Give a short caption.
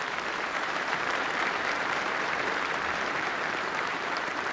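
A large hall audience applauding steadily.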